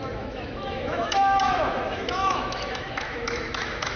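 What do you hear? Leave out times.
Volleyball rally in a large, echoing gym: players' voices calling out over one another and the ball thudding off hands and the floor.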